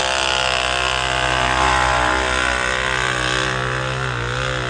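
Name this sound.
truck engine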